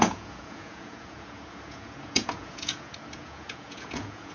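A few scattered sharp clicks and taps from hands handling a desktop motherboard and its parts on a workbench. The loudest click comes near the start, with several lighter ones over the next two seconds.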